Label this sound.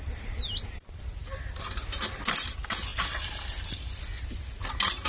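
birds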